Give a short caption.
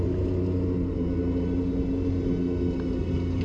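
Lawnmower engine running steadily at a constant speed with a low drone.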